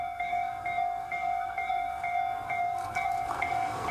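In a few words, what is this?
level crossing bell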